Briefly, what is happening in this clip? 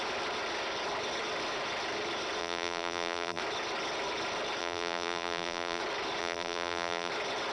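A drill press running steadily at speed, spinning an oversized valve guide in its chuck while a hand file is held against the turning guide to size it down.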